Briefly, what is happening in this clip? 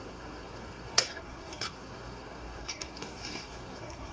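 Scattered light clicks and taps as a metal spoon and balut eggs are handled in plastic bowls at a meal table.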